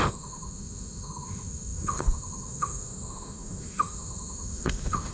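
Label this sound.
animal calls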